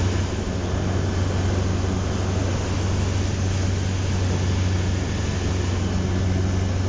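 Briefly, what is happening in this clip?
Microlight aircraft's engine and propeller droning steadily in flight, heard from inside the cockpit over a constant rush of airflow noise.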